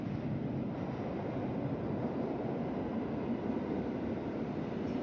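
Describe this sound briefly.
Subway train running along the track with a steady, loud rumble.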